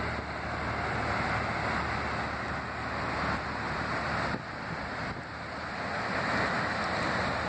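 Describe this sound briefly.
Steady rushing of a flooded, fast-flowing river swollen by heavy rain.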